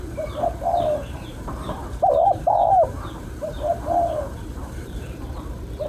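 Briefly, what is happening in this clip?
Spotted dove cooing.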